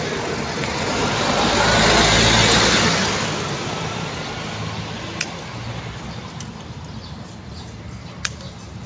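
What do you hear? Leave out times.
Hand pruning shears snipping tip cuttings from a golden duranta shrub.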